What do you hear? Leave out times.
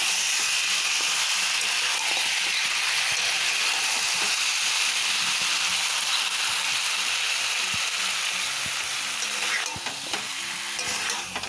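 Mutton pieces in oil and spice paste sizzling steadily in a pan as they are slow-fried (kosha), while a spatula stirs and scrapes through them with short scraping clicks.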